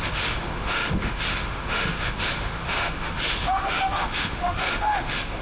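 On-pitch sound of a small-sided football match picked up by a player-worn action camera: brief shouts from players, occasional short knocks of footsteps and ball contacts, over a steady low rumble of wind and movement on the microphone.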